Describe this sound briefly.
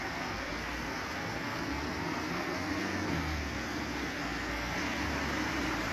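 Floodwater flowing fast over a street, a steady rushing noise.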